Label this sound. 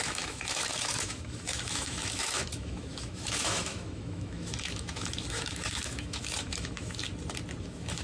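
packing paper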